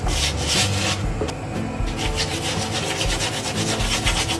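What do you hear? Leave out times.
A spatula scraping and rubbing over a puran poli flatbread on a flat griddle pan (tawa) as it is pressed and spread with ghee.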